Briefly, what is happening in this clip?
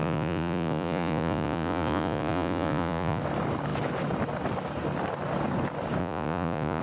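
Road and traffic noise from a moving vehicle in traffic: a steady engine hum.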